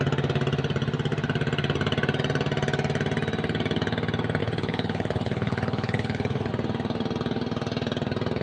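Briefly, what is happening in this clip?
Small boat engine running steadily with a rapid, even beat.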